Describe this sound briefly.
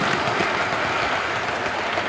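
Model trains running on the layout track: a rumble of wheels with fast clicking over the rail joints.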